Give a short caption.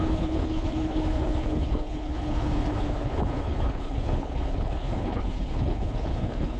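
Ariel Rider Grizzly e-bike running at speed on a rain-soaked road.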